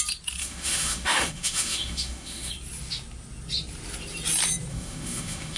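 A few brief scrapes and rubs as a freshly drilled metal U-profile is sanded and handled to deburr its holes. The clearest scrape comes about a second in, over a faint low hum.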